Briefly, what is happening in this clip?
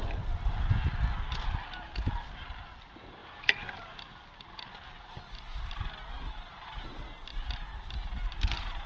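Massed chorus of sandhill cranes: many birds calling at once in a continuous overlapping din.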